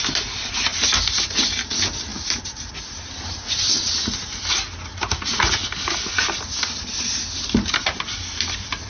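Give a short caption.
A sheet of white paper being folded and creased by hand: rustling and rubbing as fingers press along the folds.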